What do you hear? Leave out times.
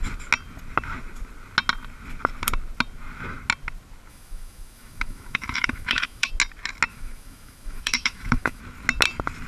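Spinning rod and reel handled close to the microphone during a cast and retrieve.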